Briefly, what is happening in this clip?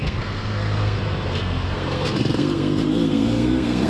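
A sidecarcross outfit's motocross engine heard from an onboard camera, running loud and revving up and down as it rides over a dirt track.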